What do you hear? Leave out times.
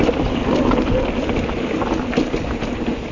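Wind buffeting the action camera's microphone while a mountain bike rolls fast down a dry dirt trail: a steady rush and rumble of tyres on dirt, with scattered clicks and rattles from the bike over bumps.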